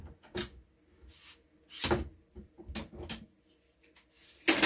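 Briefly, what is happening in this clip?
Workshop handling noise: clicks, knocks and short rustling bursts from tools and parts being handled on a workbench.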